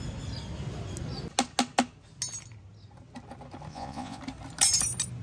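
Sharp metal-on-metal clinks from auto rickshaw engine parts and tools being handled: three in quick succession about one and a half seconds in, and another short cluster near the end.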